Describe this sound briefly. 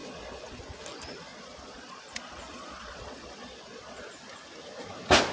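Metal camp pots and kettles handled at a small fire: faint clicks over a steady low hiss.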